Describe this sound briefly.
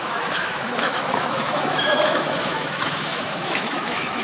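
Dry leaf litter crackling and rustling under a baby macaque's hands and feet as it scrambles over the ground.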